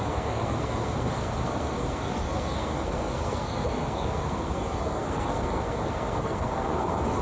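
Outdoor ambience: a steady low rushing noise that swells near the end, with a few faint, short bird chirps over it.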